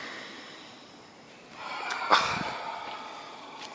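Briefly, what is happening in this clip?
A man breathing hard while straining through a wall sit.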